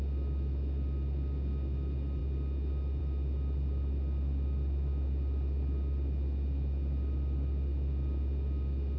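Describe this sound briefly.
ATR 42-300 turboprop heard from a window seat beside the propeller: a loud, deep, steady drone from the engine and propeller during the climb, with a faint higher whine over it.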